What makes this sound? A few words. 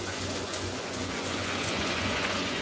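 sizzling batter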